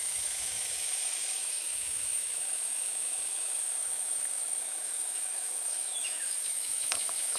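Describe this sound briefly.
Outdoor ambience.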